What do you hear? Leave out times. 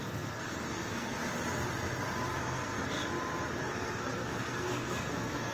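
Handheld gas torch burning steadily: a constant rushing noise with a low hum, as it heats plastic filler during a car bumper crack repair.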